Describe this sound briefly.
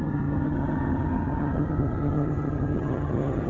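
Kawasaki Ninja 250R's parallel-twin engine running under way, its pitch drifting up and down with the throttle.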